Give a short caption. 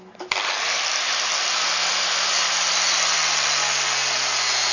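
Angle grinder with a thin cutting disc starting up and cutting into a stainless steel tube as a welding positioner slowly turns it: a steady, harsh grinding hiss, with the motor's pitch sagging and recovering as the disc bites.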